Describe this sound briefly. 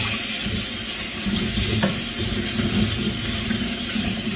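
Kitchen tap running into a sink as rice is rinsed in a metal strainer.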